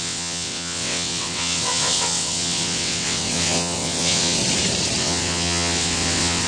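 Chickens clucking softly, a few short calls about one and a half seconds in, over a steady hiss.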